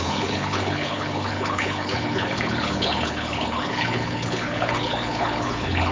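Aquarium water running and splashing steadily, with a low steady pump hum underneath.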